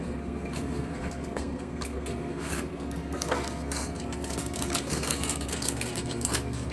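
A toy car's clear plastic wrapper and cardboard box being opened by hand, crinkling and rustling in quick irregular crackles that grow busiest in the second half. A steady low hum runs underneath.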